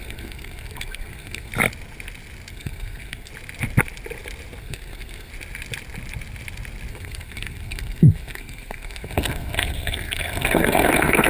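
Underwater ambience while freediving over a reef: a low steady hiss with a few scattered sharp clicks and knocks and a short low thud, then a louder rush of water noise building near the end.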